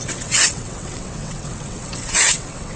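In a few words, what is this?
screwdriver handling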